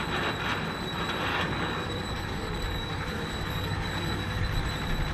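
Steam engine driving a portable sawmill, running steadily, with a thin high tone over the din.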